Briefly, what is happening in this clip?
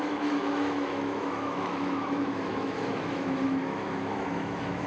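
A pack of short-track race trucks running at racing speed around an oval, their engines blending into one steady drone with several pitches shifting against each other.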